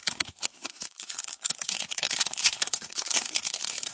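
Cardboard trading-card hanger box being opened by hand and its plastic-wrapped stack of cards pulled out: quick clicks, crackling and rustling of cardboard and wrapper, busiest from about two seconds in.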